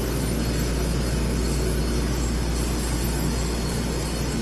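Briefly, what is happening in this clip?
Steady low hum and rumble of an EMU3000 electric multiple unit standing at an underground platform, its onboard equipment running, with a few constant low tones.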